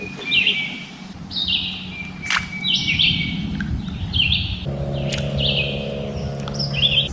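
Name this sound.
bird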